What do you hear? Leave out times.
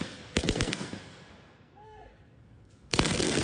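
Rifles fired by several police officers in a shooting drill.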